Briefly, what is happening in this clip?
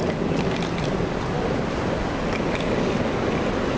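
Steady rushing noise of wind on the microphone mixed with traffic along a pickup lane.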